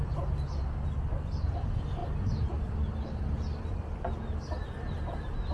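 Birds calling in short, repeated chirps over a steady low rumble.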